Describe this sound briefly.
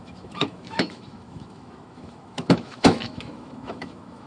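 Irregular sharp clicks and knocks with some metal jingling, from handling at an open car door and a dog's leash; a few of the knocks are loud.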